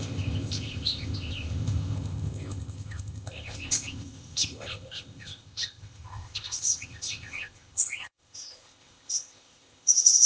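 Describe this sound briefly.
Small birds chirping and trilling in short, repeated high calls.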